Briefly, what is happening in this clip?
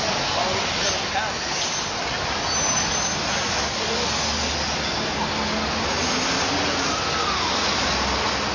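Busy city-street ambience: vehicle engines and traffic running under the voices of a crowd.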